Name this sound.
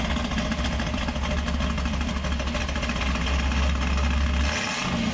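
car engine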